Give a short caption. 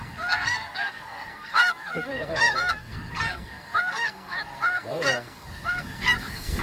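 A large flock of snow geese calling overhead: a dense, continuous chorus of many overlapping high honks.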